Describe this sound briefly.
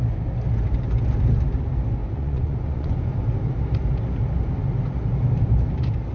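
Steady low rumble and road noise of a moving road vehicle, heard from inside its cabin, with a few faint clicks or rattles.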